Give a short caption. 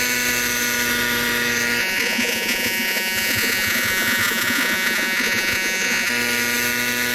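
Kyosho Concept 30 SR-X radio-controlled helicopter's glow-fuel two-stroke engine running at a steady high pitch with the rotor whirring, as the model lifts off the ground and hovers.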